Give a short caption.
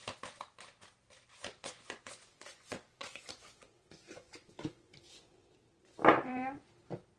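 A deck of tarot cards being shuffled by hand.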